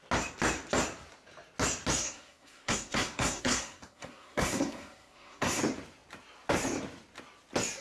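Boxing-gloved punches landing on home-made punching bags and a spar bar: sharp thwacks in quick combinations of two to four blows, then single blows spaced about a second apart.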